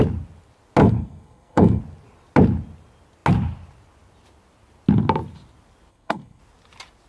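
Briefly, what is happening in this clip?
Hammer blows on wood, driving a 2x4 lineal into the channel of a structural insulated panel.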